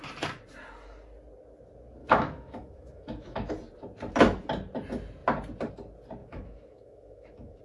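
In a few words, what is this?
power tool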